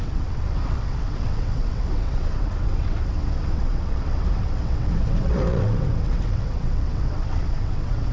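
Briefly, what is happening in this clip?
Bus engine and road noise heard from the front of the cabin while driving.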